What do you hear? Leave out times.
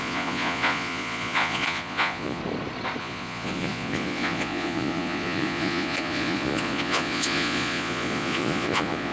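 Claas Scorpion telehandler's diesel engine running under load.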